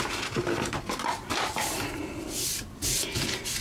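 Adhesive backing paper being peeled from under an Easy Peelzy flexible print sheet while a hand rubs the sheet down onto a glass print bed, giving irregular rustling and scuffing.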